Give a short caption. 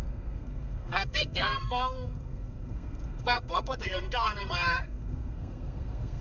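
Steady low road and engine rumble inside the cabin of a moving car, under a man's intermittent talk.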